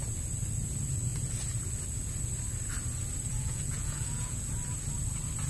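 Steady low rumble, with faint rustling of corn plants as a person moves among the stalks and a few faint short chirps in the second half.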